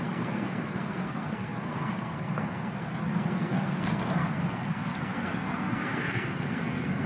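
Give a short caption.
A bird in a tree chirping steadily.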